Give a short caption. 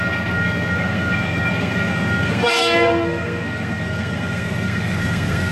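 KiwiRail DX-class diesel locomotives hauling a freight train approach and pass, their engine rumble growing steadily louder.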